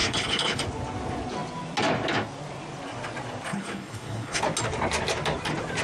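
Ratchet wrench clicking in quick runs as fasteners are undone to remove the helicopter's transmission shaft, with one loud clank about one and a half seconds in.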